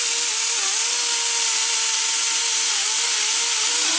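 Shop compressed air blowing hard from an air nozzle: a loud hiss with a steady whistling tone that sags briefly twice, then cuts off sharply near the end. It is used to blow engine parts clean before reassembly.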